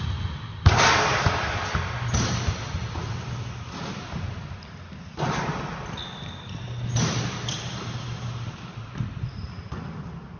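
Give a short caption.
Basketballs bouncing on a hardwood gym floor and striking the rim and backboard during a shooting drill, with short high squeaks of sneakers. The impacts come irregularly throughout, ringing on in the large hall.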